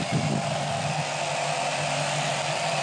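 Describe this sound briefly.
Electric sheep shears running steadily, the handpiece's comb and cutter clipping wool from a sheep's belly.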